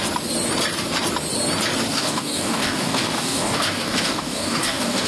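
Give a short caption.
Automatic paper cup forming machine running.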